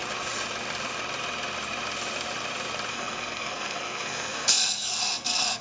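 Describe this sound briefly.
Ammco brake lathe running steadily with a brake drum spinning on its arbor.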